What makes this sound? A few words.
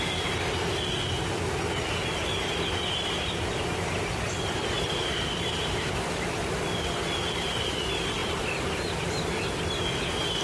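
outdoor ambience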